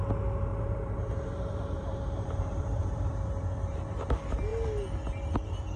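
Lit passenger cars of a train rolling past at close range: a steady rumble of wheels on rail with a faint steady whine over it, and two sharp clacks in the second half.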